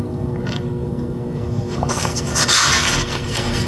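A page of a paperback picture book being turned by hand: a soft paper rustle about halfway through, over a faint low steady hum.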